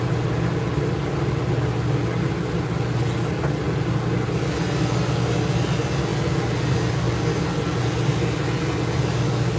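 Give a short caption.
Steady machine hum with an even fan-like rush inside a mobile grooming van.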